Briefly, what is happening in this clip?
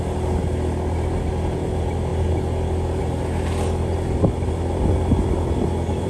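Motorcycle engine running steadily at cruising speed while riding along a road.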